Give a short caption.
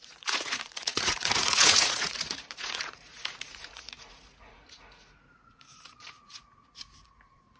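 A cardboard parcel being unpacked by hand.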